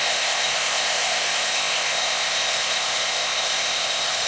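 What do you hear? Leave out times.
Hand-held hair dryer blowing.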